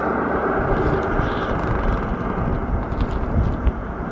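Diesel test train hauled by a Class 31 locomotive passing, a steady low rumble of its engine and wheels on the track.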